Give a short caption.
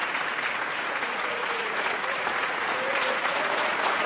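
Audience applauding steadily, with scattered voices heard over the clapping.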